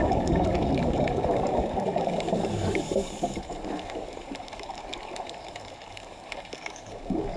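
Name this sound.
water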